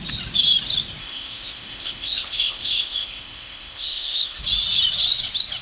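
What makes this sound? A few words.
thunder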